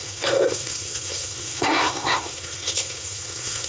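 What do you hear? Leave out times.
Tofu cubes and tenderstem broccoli sizzling in hot oil in a cast iron pan.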